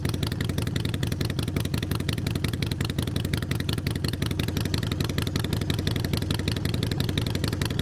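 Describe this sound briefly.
Harley-Davidson Iron 883's air-cooled V-twin idling steadily through its stock exhaust.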